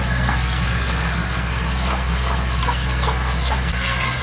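Chickens calling: a run of short, high, falling chirps, repeated quickly, over a steady low hum.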